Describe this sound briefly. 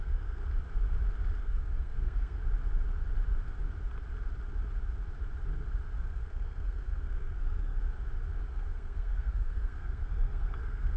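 Steady low wind rumble buffeting the camera microphone as air rushes past during descent under an open ram-air parachute canopy.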